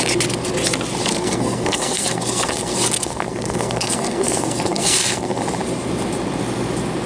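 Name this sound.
book pages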